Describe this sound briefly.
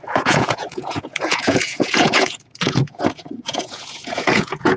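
Plastic shrink wrap and cardboard being torn, crinkled and handled as a sealed hobby box of trading cards is opened. The sound comes as irregular crackles and clicks.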